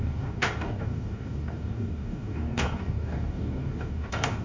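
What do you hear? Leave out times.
Black ball-knob interior privacy lockset clicking as its knob, latch and lock are worked.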